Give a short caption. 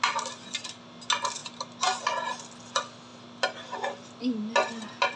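Metal kitchen tongs clicking and tapping as crisp fried pastry rolls are lifted and set down on a plate: a dozen or so sharp, separate clicks, over a faint steady hum.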